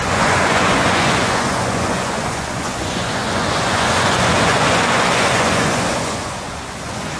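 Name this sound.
ocean waves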